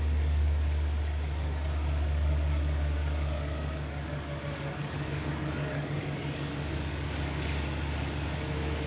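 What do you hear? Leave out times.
Diesel-hauled passenger train rolling in along the platform and coming to a stand, with heavy rain falling throughout.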